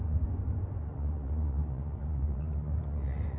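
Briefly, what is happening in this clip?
Wind buffeting the microphone in a steady low rumble.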